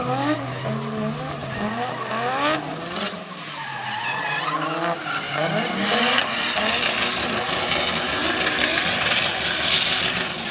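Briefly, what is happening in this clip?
Nissan Silvia drift cars at full throttle, engine revs rising and falling constantly as they slide, with tyres skidding and squealing on wet tarmac.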